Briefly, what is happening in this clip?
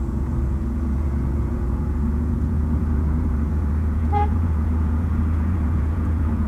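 Nissan Note e-Power car driving, a steady low drone of tyres and drivetrain with a faint hum.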